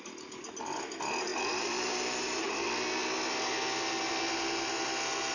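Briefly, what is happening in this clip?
Scattered clicks and taps of parts and a fuel cap being handled.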